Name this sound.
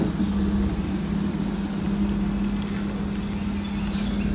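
motor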